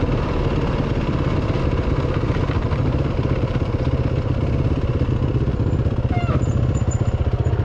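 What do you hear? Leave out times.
Yamaha WR250F four-stroke single-cylinder dirt bike engine running steadily under way, heard from the bike itself.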